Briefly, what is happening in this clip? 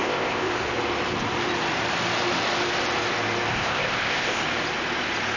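Steady traffic noise on a wet street, tyre hiss with a vehicle engine running underneath and a faint steady hum.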